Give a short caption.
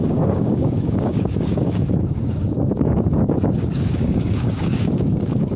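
Wind buffeting the microphone: a steady, dense low rumble with no breaks.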